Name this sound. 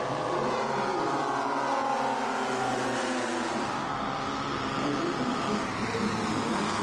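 model aircraft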